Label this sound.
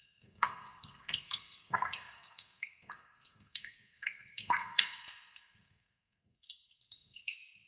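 water drip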